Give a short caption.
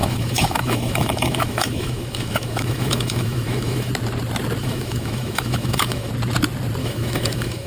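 Scattered small clicks and taps as electrical wiring connectors on an outboard engine are worked apart and the wire is pulled free by hand, over a steady low hum.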